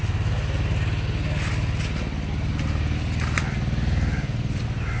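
A low-pitched engine running steadily, with a few faint clicks over it.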